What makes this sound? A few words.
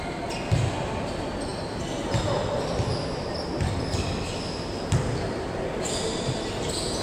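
ball bounce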